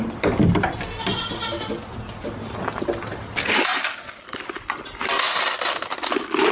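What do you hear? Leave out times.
Goats bleating.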